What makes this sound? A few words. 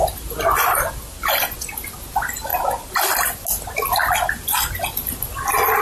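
swimming splashes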